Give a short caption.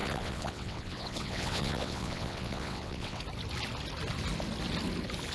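Steady rushing noise of wind and sea at the water's edge, picked up by a phone's microphone.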